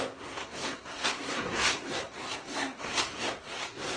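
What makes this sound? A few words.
hand saw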